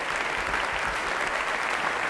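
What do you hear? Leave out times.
Theatre audience applauding steadily: a dense, even patter of many hands clapping.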